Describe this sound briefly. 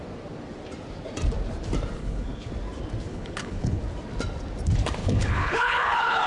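Badminton rally: a string of sharp racket strikes on the shuttlecock.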